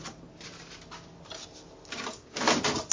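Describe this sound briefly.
Hollow plastic knocks and rattles from a storage tote being handled.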